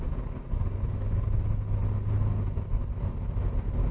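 Cabin noise of a 2012 Corvette Grand Sport convertible cruising: steady tyre and road noise under the low hum of its LS3 V8, with a steady low drone standing out for about two seconds in the middle. Nice and quiet for the car, with no rattles.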